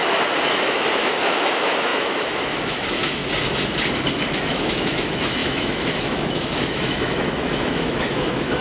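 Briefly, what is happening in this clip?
New York City Subway R68 train running along the track through the station.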